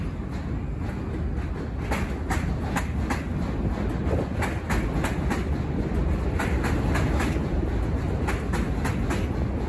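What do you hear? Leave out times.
New York City Subway R62A train rolling past the platform, its wheels clicking over the rail joints above a steady rumble.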